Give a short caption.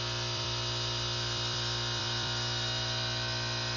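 Carrier 38YCC heat pump outdoor unit humming steadily in a forced defrost cycle, its compressor running with the condenser fan stopped.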